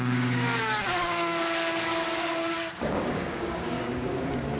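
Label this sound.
race car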